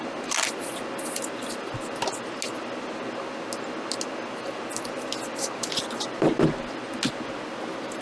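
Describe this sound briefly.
Football trading-card packs being opened and handled.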